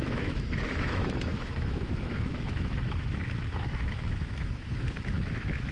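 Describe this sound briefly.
Mountain bike rolling fast down a dirt trail: tyres running over leaves and packed dirt, with the bike rattling over bumps and wind buffeting the helmet-mounted camera's microphone.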